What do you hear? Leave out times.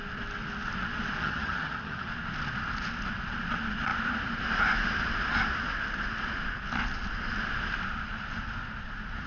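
Car driving on a snowy road: a steady rumble of engine and tyres on packed snow under a constant hiss.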